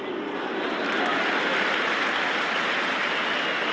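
Football stadium crowd noise, a dense wash of many voices that grows louder about a second in and stays up.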